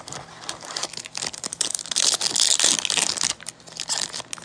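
A trading card pack's wrapper being torn open and crinkled by hand, a dense crackling that is loudest in the middle.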